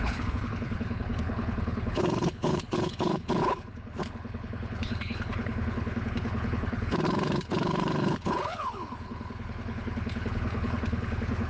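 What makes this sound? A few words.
impact wrench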